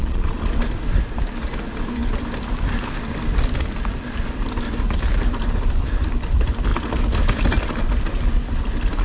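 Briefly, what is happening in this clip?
A 2023 Ibis Ripmo AF mountain bike rolling fast down a dirt singletrack: tyre noise on the dirt and the bike clattering over bumps, with wind buffeting the camera microphone throughout.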